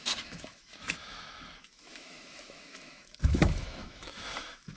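Small clicks and rattles of line and hardware, then a heavy thump about three and a half seconds in as a just-unhooked flathead catfish is dropped onto the boat floor.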